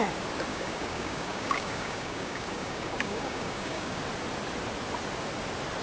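Wooden dugout canoe being paddled on a river: a steady, even hiss of moving water, with a brief voice right at the start and a few faint clicks.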